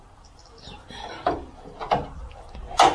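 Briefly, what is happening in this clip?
Sharp metal clicks and knocks as the original A-shaped clips and the aluminium window trim are pushed into a VW T2 passenger door by hand and with a screwdriver. There are four clicks.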